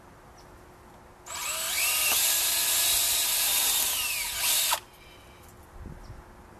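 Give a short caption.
DeWalt cordless drill boring quarter-inch holes through small PVC pipe.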